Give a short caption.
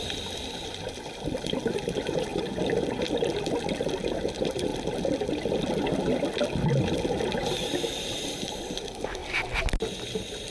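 Underwater sound of a scuba dive heard through a camera housing: steady bubbling and rushing from divers' regulator breathing.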